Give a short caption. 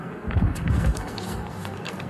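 Scissors snipping around a small paper cut-out and the paper being handled, heard as a few short clicks.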